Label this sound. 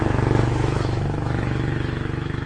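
engine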